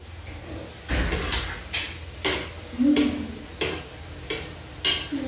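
Metal slotted spoon knocking and clinking against a kadhai while puris are turned in hot oil: a string of sharp clinks about every half second, starting about a second in, with two short low hums among them.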